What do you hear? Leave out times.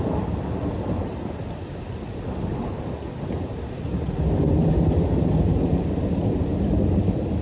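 Thunder: a faint steady hiss.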